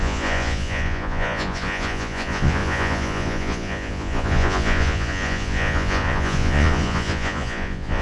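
Wind rushing over the action camera's microphone as a mountain bike descends a wet dirt trail, with the tyres rolling and the bike rattling and knocking over bumps.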